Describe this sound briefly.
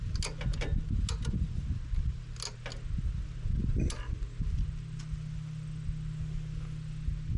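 Ratchet strap's ratchet clicking as its handle is cranked to tighten the strap, the clicks coming in quick runs with pauses between strokes, along with a few dull thumps.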